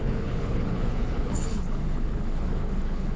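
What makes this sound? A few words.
car engine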